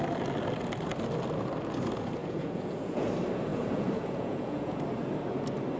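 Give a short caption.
Model trains running on an exhibition layout: a steady running rumble with scattered light clicks, over the general background noise of the hall.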